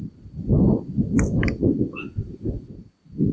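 Wind buffeting the microphone in loud, uneven gusts. About a second in, two quick clicks a fifth of a second apart: a golf iron striking the ball twice in one chip stroke, a double hit.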